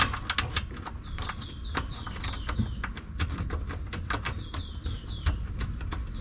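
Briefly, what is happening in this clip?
Light, irregular clicks and taps of hands working a crank trigger sensor into its clamp bracket beside the toothed crank wheel while positioning it to set the air gap, over a faint low hum.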